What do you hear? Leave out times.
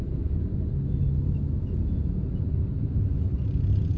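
Steady low rumble of engine and road noise heard from inside a moving vehicle in traffic, the engine note rising and falling.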